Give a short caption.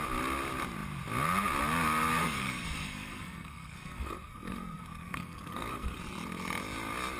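Honda CRF250R's single-cylinder four-stroke engine racing, revving up and dropping back again and again as the rider accelerates out of turns and shifts through the gears.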